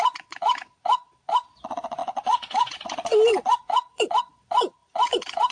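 Bird-lure recording of paddy-field rail calls, of the kind used for white-breasted waterhen and moorhen: short calls repeated about two to three a second. Around the middle they give way to a fast rattling chatter and one louder falling call, and later calls sweep downward in pitch.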